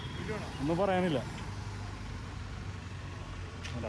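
Street traffic: a motor vehicle engine giving a steady low hum, with a short burst of a man's voice about a second in.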